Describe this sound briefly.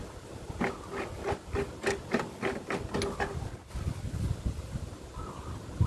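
Metal wood-lathe chuck being opened and closed with its T-handle chuck key, the lathe stopped.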